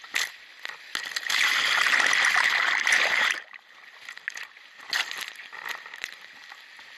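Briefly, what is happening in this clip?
Water splashing and sloshing against a windsurf board and its onboard action camera as spray and chop hit it.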